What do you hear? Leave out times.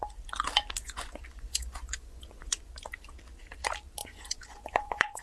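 Close-miked eating: chewing and wet mouth noises with many short clicks, as spoonfuls of a soft, creamy food are taken from a glass bowl with a wooden spoon. A steady low hum runs underneath.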